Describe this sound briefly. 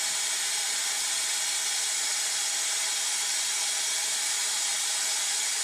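Air-driven venturi vacuum coolant-refill tool hissing steadily as shop compressed air rushes through it, pulling a vacuum on the truck's cooling system ahead of a vacuum refill.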